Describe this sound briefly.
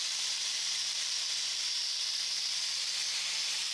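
A drill press spinning a pink abrasive stone against a steel hammer head, winding down.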